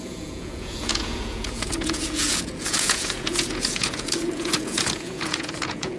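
Crumpled sheet of paper being unfolded by hand, a run of sharp, irregular crinkles that go on for several seconds.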